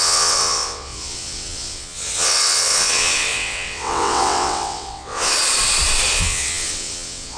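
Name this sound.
breathing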